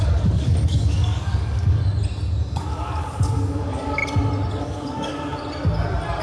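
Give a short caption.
Basketball dribbled on a gym court.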